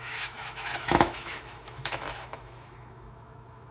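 A page of a large, thick book being turned by hand: the paper rustles and slides, with a soft thump about a second in as the page comes down and a lighter one a second later.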